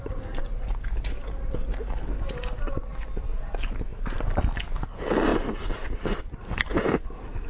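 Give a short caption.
Close-miked eating sounds: chewing with many short wet mouth clicks.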